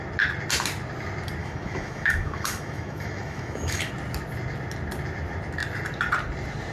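Small plastic toy food pieces clicking and clacking as they are picked up and set down on a toy kitchen stand: a scattering of sharp clicks, some in quick pairs, with quiet between them.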